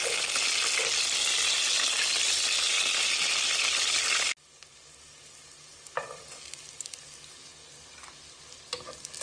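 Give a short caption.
Burger patties sizzling loudly in hot frying oil in a pot.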